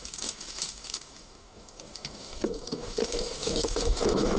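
Footsteps tramping over rough ground, a few scattered crunches at first, then dense, steady crunching underfoot from about two and a half seconds in.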